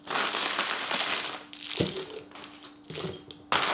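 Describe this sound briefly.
Plastic-wrapped candies being poured and handled, their wrappers crinkling in repeated bursts, as they are packed into a candy pot.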